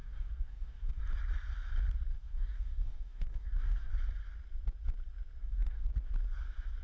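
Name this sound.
skis on snow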